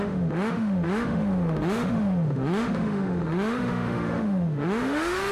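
Benelli 600i inline-four motorcycle engine being revved while parked: a run of quick throttle blips, the note rising and dropping back each time, then a longer rev held near the end.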